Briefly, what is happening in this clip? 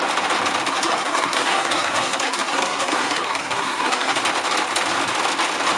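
Hail and heavy rain hitting the car's roof and windshield, heard from inside the cabin as a dense, continuous patter.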